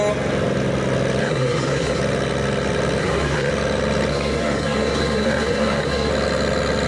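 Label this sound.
tractor engine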